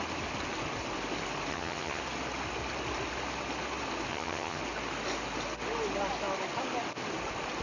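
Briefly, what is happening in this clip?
Shallow rocky stream running, a steady rush of flowing water that doesn't change.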